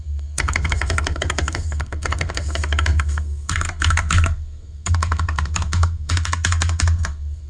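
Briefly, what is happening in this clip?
Mechanical keyboard with Akko Ocean Blue switches and Izakaya keycaps, typed on in fast, steady runs of key clacks broken by short pauses.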